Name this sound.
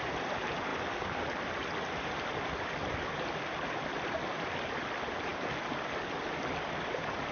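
river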